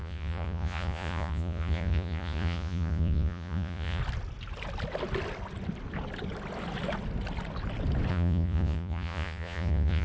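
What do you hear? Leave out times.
Wind rumbling on the microphone, with water slapping and splashing irregularly against a kayak's hull on choppy water.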